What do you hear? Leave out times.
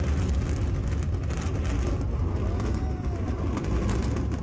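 Controlled implosion of the Supertech twin towers: the loud, continuous deep rumble of the concrete towers collapsing.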